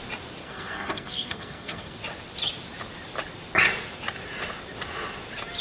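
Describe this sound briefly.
Light metallic clicks and scrapes of a new front wheel hub bearing assembly being worked by hand into the steering knuckle.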